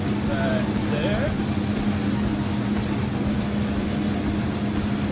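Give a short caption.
Steady low hum of running machinery with a constant drone in the background, unchanged throughout.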